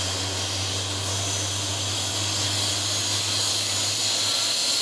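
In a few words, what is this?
engine noise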